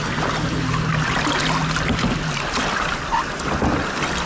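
Light water splashes and drips around a kayak on calm sea, with wind on the microphone. A low steady hum fades out about halfway through.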